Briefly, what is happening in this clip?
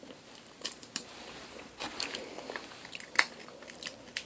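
Shells of whole cooked black tiger shrimp being cracked and peeled by hand: irregular sharp cracks, snaps and crackles of shell, with some chewing.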